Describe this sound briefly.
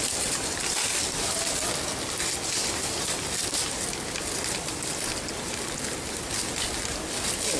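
Golden retriever puppies' paws scrabbling and rustling through dry leaves and twigs: scattered light crackles and ticks.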